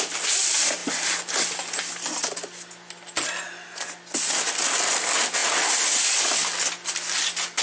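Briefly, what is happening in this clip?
Cardboard boxes being handled.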